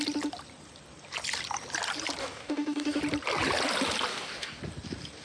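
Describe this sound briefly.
Kayak paddling, with water trickling and dripping off the paddle.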